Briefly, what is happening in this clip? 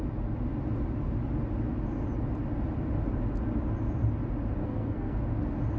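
Steady low rumble of road and wind noise from a moving car, heard from inside the cabin.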